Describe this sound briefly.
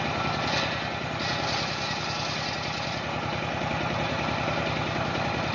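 Engine of a homemade circular sawmill running steadily while the large circular blade rips mahogany into boards, the cutting hiss swelling during several passes through the wood.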